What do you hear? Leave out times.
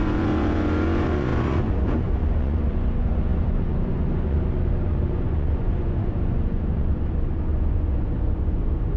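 Ford 302 V8 in a 1965 Mustang fastback running through Shelby GT350-style side-exit exhausts, heard from inside the cabin.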